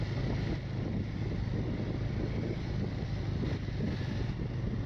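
Motorcycle engine running steadily under load on a steep mountain climb, with a low hum beneath a loud, dense wash of wind and road noise.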